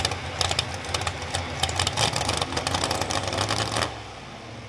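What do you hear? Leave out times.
Modified four-wheel-drive pulling truck's engine running loud and rough at a lumpy idle, with a rapid crackle on top.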